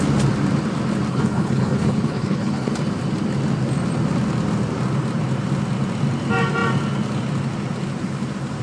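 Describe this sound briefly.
Car interior noise while driving slowly in town traffic: a steady low hum of engine and road noise.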